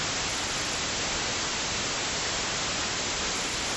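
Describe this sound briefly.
Steady static hiss from the recording, an even noise with no change in level throughout; no engine or water sound stands out above it.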